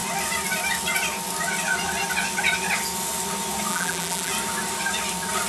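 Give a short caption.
Semolina-coated lady fish pieces frying gently in coconut oil on medium flame, a low steady sizzle.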